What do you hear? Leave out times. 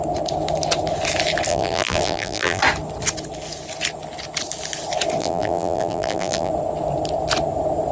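A small plastic slime container being handled: scattered sharp clicks and taps of fingers and nails on the plastic.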